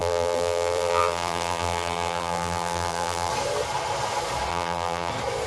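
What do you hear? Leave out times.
Small electric gear motors of a Huina RC excavator and RC dump truck whining steadily as the excavator swings and lifts its boom and the truck drives off.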